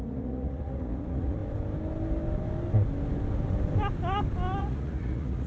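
BMW Z4 M40i's turbocharged inline-six accelerating hard through the gears with the top down. Its note climbs steadily, and at the start and about two and a half seconds in it drops sharply on an upshift, each marked by a short thump.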